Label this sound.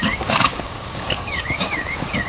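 bird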